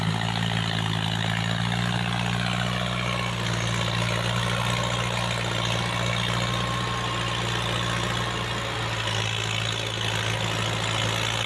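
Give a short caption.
Mahindra Arjun 605 tractor's four-cylinder diesel engine running under load as it hauls a full trailer of earth.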